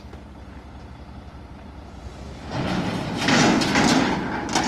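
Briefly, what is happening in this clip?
A Hyundai sedan driving down the car carrier's steel loading ramps.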